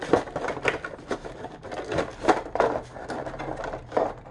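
Hands handling a paper instruction leaflet and a stiff clear-plastic blister pack, giving irregular rustling and crinkling with sharp crackles and light taps.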